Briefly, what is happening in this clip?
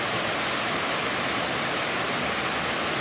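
A tall waterfall tumbling in tiers down a rock face: a steady, even rush of falling water that does not change.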